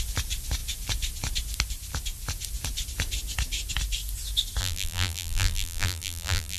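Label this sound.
foot massage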